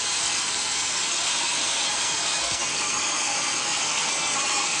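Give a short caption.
Large sawmill band saw running and cutting lengthwise through a big teak log, a steady mechanical sawing noise with a strong high hiss.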